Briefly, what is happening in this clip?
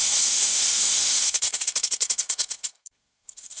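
Rattlesnake rattling its tail: a continuous high-pitched buzz, the snake's warning signal.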